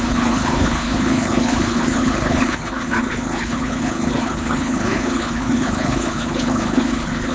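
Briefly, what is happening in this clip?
Small petrol engine of a walk-behind concrete power trowel running steadily at constant speed, with its blades spinning on wet concrete.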